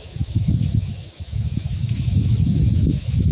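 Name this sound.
wind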